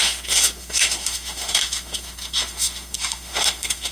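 Square paper rustling and crinkling in the hands as creases are reversed and its layers are pushed into a pocket. It comes as short, scattered crackles, the sharpest about a second in.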